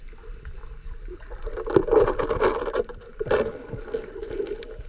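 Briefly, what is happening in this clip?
Underwater sound picked up by a submerged action camera: a steady muffled hum with swelling gurgling water movement, broken by scattered sharp clicks and knocks.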